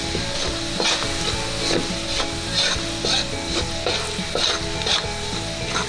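A slotted metal spatula scrapes and stirs in an aluminium wok, in strokes roughly two a second, over the sizzle of ground garlic and candlenut frying in oil on a low flame.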